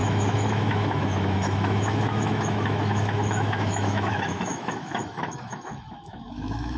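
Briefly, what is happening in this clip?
Caterpillar D6R XL crawler dozer's diesel engine running under load, its pitch rising and falling as the revs change.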